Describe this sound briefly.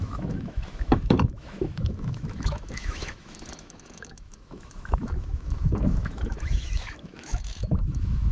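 Handling noise on a fishing kayak: water sloshing against the hull, gusts on the action camera's microphone, and scattered knocks and mechanical clicks from gear on the kayak.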